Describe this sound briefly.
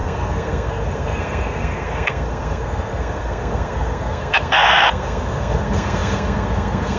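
CSX ET44AH diesel-electric locomotive idling at a stand, its GEVO V12 engine giving a steady low rumble.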